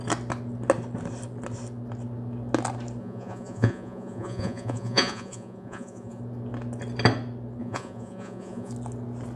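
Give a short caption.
Smoked Liberian clay being bitten and chewed close to the microphone: irregular, sharp, dry crunches, some loud, over a steady low hum.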